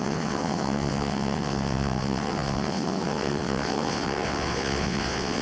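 CV-22 Osprey tiltrotor lifting into a hover, its two large proprotors and engines running with a steady, heavy rotor noise.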